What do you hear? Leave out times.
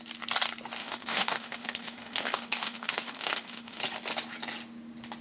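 Booster pack's crinkly foil wrapper being torn open and handled, a dense run of irregular crackles and rustles.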